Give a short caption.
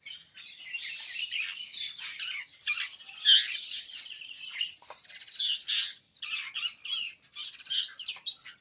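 A dense chorus of many caged starlings, Asian pied starlings and black-winged mynas, chattering and calling at once.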